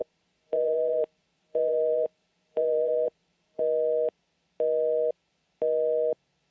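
Telephone busy signal: a two-tone beep about half a second long, repeating once a second with equal silences, a sign that the line is engaged.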